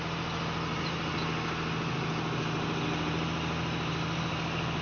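Truck engine running at a steady, even drone while the truck is driving, heard from inside the cab.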